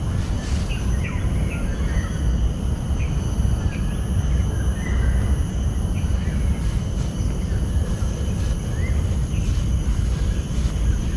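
Steady outdoor insect chorus: several continuous high-pitched tones, with scattered short bird chirps over a steady low rumble.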